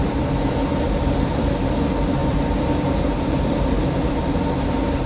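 Steady room background hum with a faint hiss, unchanging, with no distinct events.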